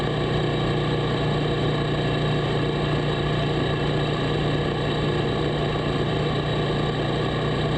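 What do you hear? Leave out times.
Honda four-wheeler (ATV) engine running steadily while riding along a dirt road.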